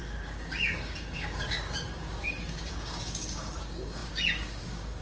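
Birds chirping: a handful of short rising chirps and one brief whistled note, scattered over a steady low hum, with a faint click about two seconds in.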